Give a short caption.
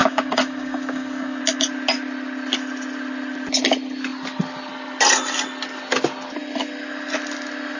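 Kitchen clatter: irregular clinks and taps of utensils, a metal muffin tin and glass bowls being handled, over a steady low hum.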